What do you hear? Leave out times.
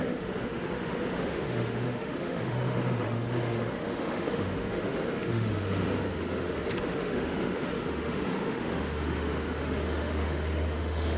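Steady background rumble and hiss, with a low hum underneath that shifts in pitch a few times.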